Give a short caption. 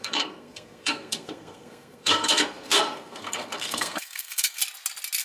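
Hand socket driver turning 10 mm nuts onto a caster's mounting bolts, metal on metal: runs of rapid small clicks.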